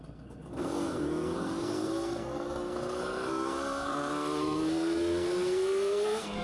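Yamaha Banshee quad's two-stroke engine ticking over low, then about half a second in opening up hard as the quad launches, its pitch climbing steadily for about five seconds under load. Near the end the revs dip sharply and start to climb again.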